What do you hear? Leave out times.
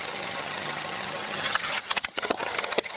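A car tyre rolling slowly over plastic toys on concrete, with the car's engine running, breaking into clusters of sharp cracking and snapping as the plastic shatters. Four such crushes follow one another, each starting abruptly.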